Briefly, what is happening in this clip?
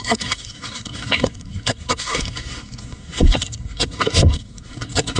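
Irregular small knocks, clicks and scrapes of a larch timber beam and a metal square being handled while the beam is marked out for cutting.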